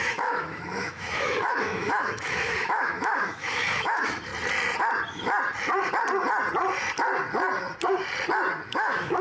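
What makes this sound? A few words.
dog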